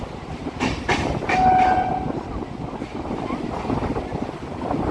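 MMTS suburban electric train running, with a steady rumble and a couple of sharp wheel clacks about a second in. A brief steady tone sounds for under a second just after.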